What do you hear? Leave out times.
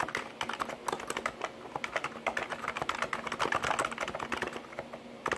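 Fast, continuous typing on a Happy Hacking Keyboard (HHKB) with high-profile keycaps and silent sliders: a dense stream of key clacks in runs.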